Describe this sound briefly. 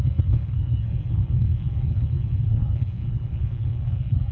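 Steady low rumble over a faint hiss on an outdoor wildlife camera's live audio feed, with nothing standing out from it.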